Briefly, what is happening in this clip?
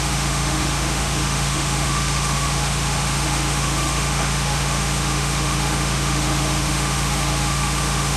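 Pressure washer's small gas engine running at a steady pitch, with a constant hiss from the spray.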